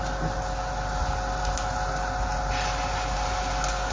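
Gram-flour (besan) batter frying in hot oil on a tawa: a steady sizzle with a few small crackles, over a faint steady hum.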